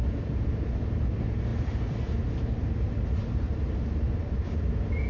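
Inside a city bus under way: a steady low rumble of engine and road noise heard in the cabin. A short high beep sounds near the end.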